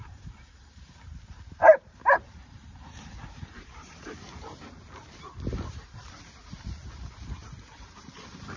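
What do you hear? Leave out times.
German shepherds play-fighting.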